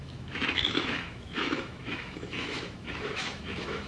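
Chewing a popped potato chip: a few short, crisp crunches about a second apart as it is bitten and chewed.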